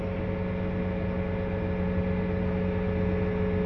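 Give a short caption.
Diesel farm machinery running steadily at constant engine speed, heard from inside a tractor cab: an even low hum with a couple of higher steady tones above it.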